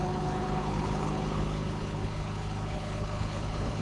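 Motorcycle boxer-twin engine running at a steady cruising speed, picked up close to the cylinder, with wind and road noise.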